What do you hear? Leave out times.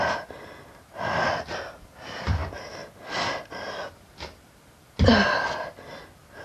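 A woman's hard breathing while doing hopping plank exercises.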